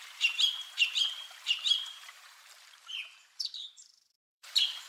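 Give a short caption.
Birdsong: many short chirps, whistled notes and quick trills from several birds.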